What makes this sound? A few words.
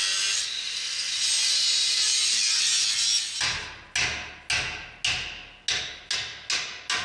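angle grinder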